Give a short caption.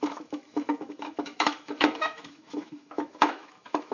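Pressed-steel toy jeep parts, freshly powder-coated, being fitted together by hand.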